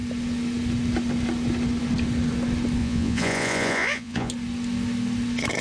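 Two short bursts of a handheld power tool, about two seconds apart, over a steady hum.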